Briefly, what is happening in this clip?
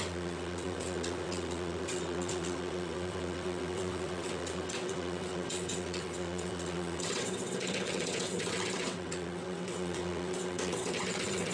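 Metal spatulas tapping and scraping on the steel cold plate of a rolled ice cream machine, chopping Oreo biscuits.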